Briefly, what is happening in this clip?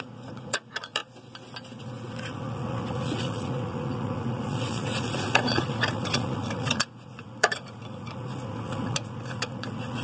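Irregular metallic clinks of a 17 mm wrench working a turbocharger mounting bolt loose in short strokes, metal tapping on the bolt and manifold, with rustling of plastic sheeting and a steady low hum underneath.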